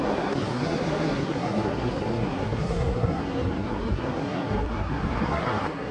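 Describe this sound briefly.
Steady roar of passing road traffic and outdoor wind, with no clear tones or beat.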